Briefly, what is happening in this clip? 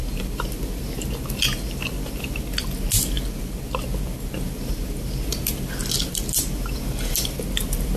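A person chewing and biting into cooked shrimp close to the microphone, with scattered crisp clicks and crunches of the shells.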